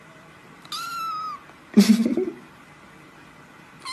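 Young silver tabby kitten meowing twice: a short high meow about a second in, then a longer meow that slides slightly down in pitch, starting near the end. Between them comes a brief loud noise about two seconds in, the loudest sound here.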